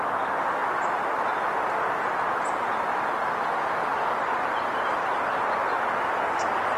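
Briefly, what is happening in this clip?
Steady rushing outdoor background noise, with scattered short, high chirps of black-capped chickadees at a seed feeder, a few in quick clusters.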